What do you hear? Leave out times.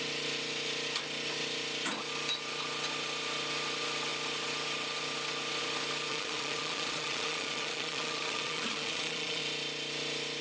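Sunnen connecting-rod honing machine running with a steady hum as a connecting rod's big end is stroked back and forth on the spinning, oiled hone mandrel to bring the bore round and to size.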